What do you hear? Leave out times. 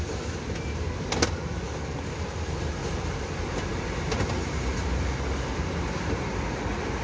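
Steady low background rumble, as of running machinery or traffic.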